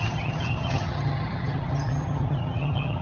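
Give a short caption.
Outdoor ambience: a low steady rumble, with faint bird chirps a few times.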